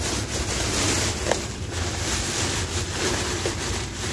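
Clear plastic bags of dried foodstuffs rustling and crinkling as they are handled and one is lifted, with a short sharp knock about one and a half seconds in.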